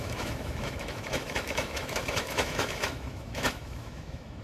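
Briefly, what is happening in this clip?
Wind buffeting the microphone in a steady low rumble, with a run of short rustles and crackles from close handling.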